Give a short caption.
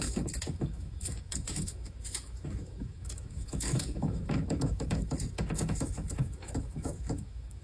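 Aluminum foil shield being peeled and unwrapped from the twisted pairs of a Cat8 cable: faint, irregular crinkling and small clicks.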